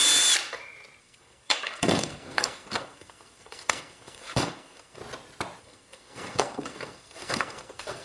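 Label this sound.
cordless drill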